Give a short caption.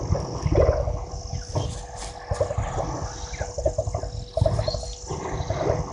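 African elephant herd moving through bushes at the water's edge.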